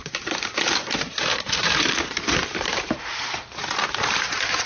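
Folded paper instruction sheets being handled and unfolded by hand: rustling and crinkling paper with many irregular crackles.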